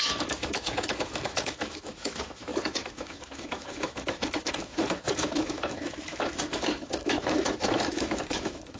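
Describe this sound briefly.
Hand tools and loose metal parts clicking and rattling while a moped's handlebar and front fork are taken apart.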